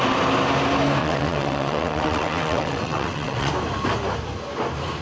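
Heritage electric tram running away along street rails, its motor hum and wheel noise fading as it goes, with a few clicks from the wheels a few seconds in.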